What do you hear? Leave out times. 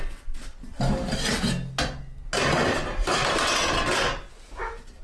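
Steel wood-burning stove being unpacked and handled: irregular metal clanks and knocks as its glass door is opened and parts inside are shifted, with longer stretches of rustling in between.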